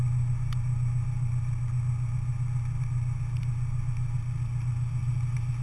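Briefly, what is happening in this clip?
Car engines idling steadily.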